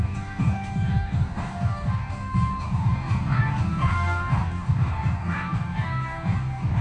Taipei City Hakka Cultural Park - Walking in the park
Yimin Festivtal, Fair, Binaural recordings, Sony PCM D50 + Soundman OKM II